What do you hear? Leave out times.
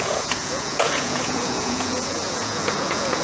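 Skateboard wheels rolling over concrete.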